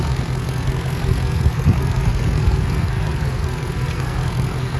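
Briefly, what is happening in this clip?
2018 Shelby GT350's 5.2-litre flat-plane-crank V8 idling steadily with the hood up.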